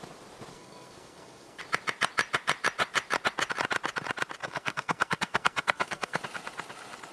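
Rapid, even series of sharp knocks, about nine a second, starting about two seconds in and dying away after about six seconds.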